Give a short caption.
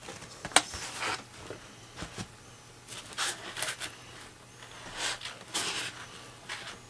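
Foam pieces of a model wing being handled and pressed into place, rubbing and crackling faintly in short scattered strokes.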